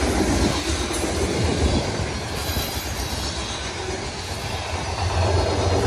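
Freight train of covered hopper cars rolling past, steel wheels running on the rails. Near the end a low drone grows louder as the rear distributed-power diesel locomotive approaches.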